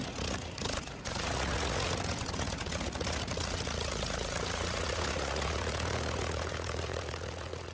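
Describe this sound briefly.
Propeller aircraft engine droning steadily.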